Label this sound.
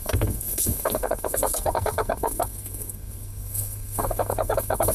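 chicken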